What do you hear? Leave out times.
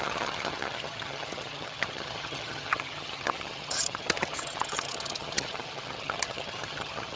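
Heavy rain falling steadily, with many individual drops ticking sharply close by.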